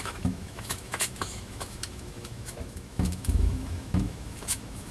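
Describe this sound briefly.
Small hardware parts and plastic bags being handled during bench assembly: scattered light clicks and rattles of small metal pieces, like loose screws in a bag.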